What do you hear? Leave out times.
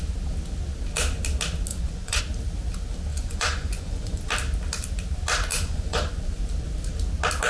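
Wood fire burning in a home fireplace, crackling with irregular sharp pops over a low steady rumble.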